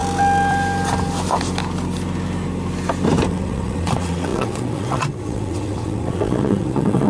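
Car engine running, heard from inside the cabin as the car creeps up to the garage, with a steady high tone that stops about half a second in and a few sharp clicks.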